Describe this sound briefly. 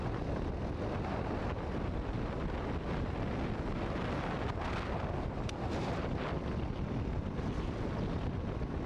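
Go-kart engine running at speed on track, mixed with heavy wind buffeting on the kart-mounted camera's microphone.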